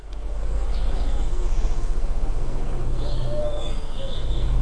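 Birds chirping faintly over a low, steady rumble that fades in at the start.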